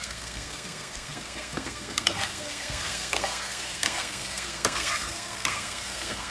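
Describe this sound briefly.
Tomatoes, onions and meat sizzling in a nonstick frying pan.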